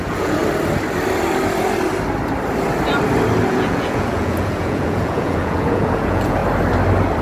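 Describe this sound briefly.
Street traffic: cars passing and engines running with a steady low rumble, tyres hissing on a wet road.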